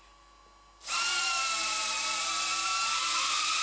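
Tiny Hawk II micro FPV drone's motors and propellers spinning up about a second in and then running at throttle, a high whine with a slightly wavering pitch.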